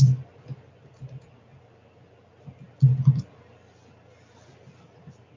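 A few short clicks and taps, with the two loudest coming near the start and about two and a half seconds in.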